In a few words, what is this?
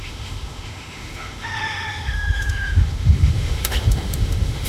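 pouring water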